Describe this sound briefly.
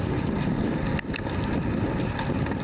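Heavy wind buffeting on the microphone of a bicycle-mounted action camera on a fast road-bike descent, a loud steady rushing, with a couple of brief clicks.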